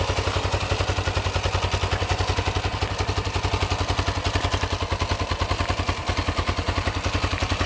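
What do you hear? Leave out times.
Honda FourTrax 250X quad's air-cooled single-cylinder four-stroke engine idling steadily, its firing pulses rapid and even.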